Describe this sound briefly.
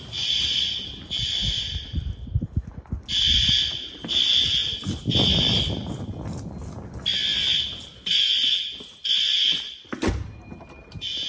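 System Sensor L-series fire alarm horns sounding the temporal-three evacuation pattern.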